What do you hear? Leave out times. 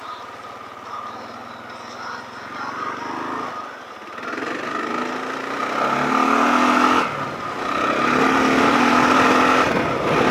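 Kawasaki KLR650's single-cylinder four-stroke engine running while riding.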